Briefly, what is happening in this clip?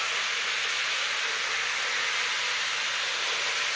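Two H0 model trains from a Piko digital (DCC) start set running on sectional track: a steady whirring hiss of small motors and wheels rolling on the rails, even throughout.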